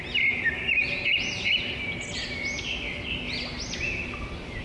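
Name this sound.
birds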